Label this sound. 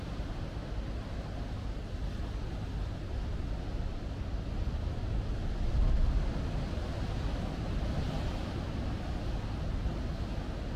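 sea waves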